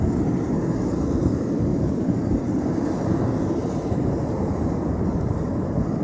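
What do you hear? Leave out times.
Steady rumble of a Boeing 737-500 being pushed back by a tow tractor, with a thin high whine running over it.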